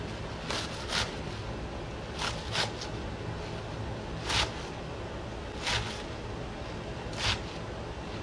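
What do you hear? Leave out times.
Chef's knife slicing through a rolled bunch of leafy greens onto a wooden cutting board.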